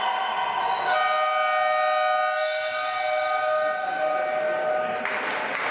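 Long, steady horn tone, most likely the gym's scoreboard horn, shifting pitch twice and cutting off about four and a half seconds in. General hall noise follows.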